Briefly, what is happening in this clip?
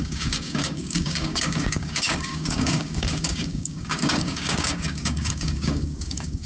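Small metal wood-burning camp stove being opened, its fire of glowing embers crackling and snapping irregularly, with clicks from the metal door and hand handling.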